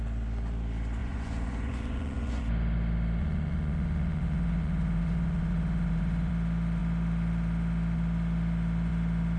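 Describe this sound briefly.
John Deere tractor engine running steadily.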